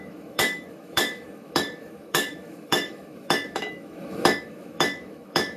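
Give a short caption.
Blacksmith's hammer striking red-hot steel on an anvil, drawing out a taper.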